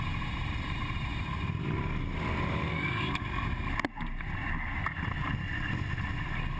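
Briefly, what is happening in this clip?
Harley-Davidson police motorcycle V-twin engines running steadily at low riding speed, heard from a mount on one of the bikes in a close column.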